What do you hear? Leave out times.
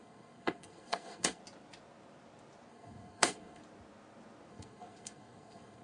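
A few light plastic clicks and taps as small styrene-sheet squares are handled on a cutting mat.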